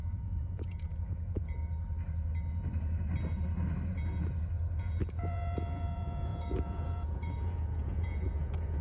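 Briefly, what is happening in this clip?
CSX SD40-2 diesel-electric locomotive with its EMD 16-cylinder two-stroke diesel working as it approaches and passes, its deep engine rumble growing louder.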